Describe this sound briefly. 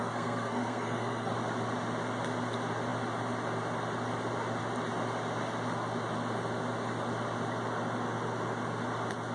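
Steady mechanical hum under an even rushing noise, unchanging throughout.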